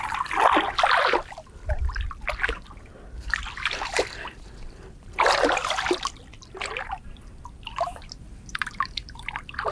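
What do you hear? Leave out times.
Shallow water splashing, sloshing and trickling in irregular bursts as a person wades and gropes by hand through the water and bank grass.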